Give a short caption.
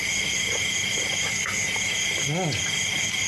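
Insects chirping without pause.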